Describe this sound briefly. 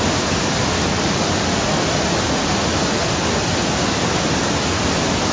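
Muddy floodwater of a river swollen by heavy rain rushing through rapids.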